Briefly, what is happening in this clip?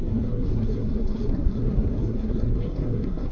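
Interior cabin noise of a Mercedes-Benz 814D bus under way: the diesel engine's steady drone mixed with road and tyre noise, with a few brief rattles and clicks from the cabin.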